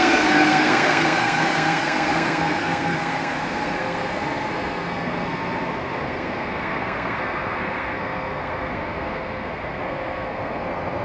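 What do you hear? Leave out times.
Alstom NS-16 rubber-tyred metro train pulling away.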